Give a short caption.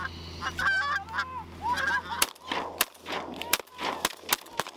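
A flock of Canada geese honking, many calls overlapping, over a low steady hum.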